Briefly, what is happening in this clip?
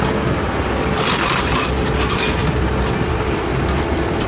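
Tractor engine running steadily under load, pulling a disc-type inter-row hoe through dry soil.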